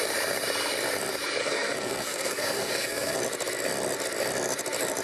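Electric hand mixer running steadily, its beaters whipping fish roe spread as oil is beaten in to emulsify it.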